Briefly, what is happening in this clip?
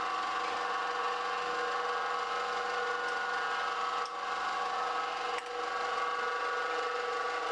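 Benchtop mini milling machine running steadily with an even, whining motor tone while its cutter mills serrations into a rosette blank.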